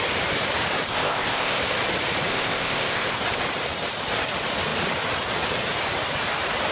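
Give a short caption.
Small jet engine on a jet-powered go-kart running while the kart stands still: a steady, loud rushing with a high turbine whine.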